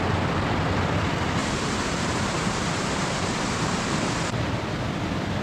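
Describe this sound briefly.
Waterfall in heavy monsoon flow: white water pouring and cascading over rock in a loud, steady rush.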